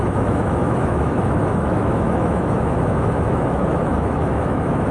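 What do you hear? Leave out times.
Steady low rumble of vehicle or engine noise in a busy city ambience, with no distinct events standing out.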